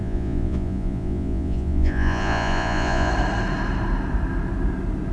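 A long breath, starting sharply about one and a half seconds in and fading away over about three seconds, over a faint steady room hum.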